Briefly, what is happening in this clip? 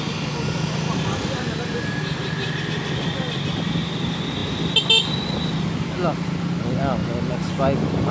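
A car driving in slow city traffic: steady engine and road hum.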